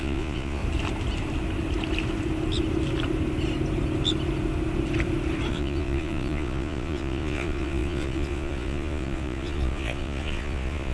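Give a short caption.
Steady low rumble of a large ship under way.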